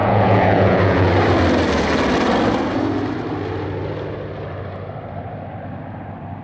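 Two P-47 Thunderbolts' Pratt & Whitney R-2800 radial engines and propellers flying past. The engine note drops in pitch as they go by, then fades after about three seconds.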